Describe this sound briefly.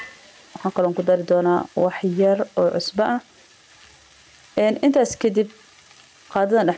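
A woman's voice in four short pitched phrases, with quiet pauses between them and no clear words.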